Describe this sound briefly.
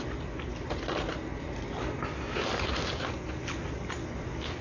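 Close-up eating sounds: french fries being chewed, with scattered short crackles and scrapes as fingers pick food scraps off a disposable plate.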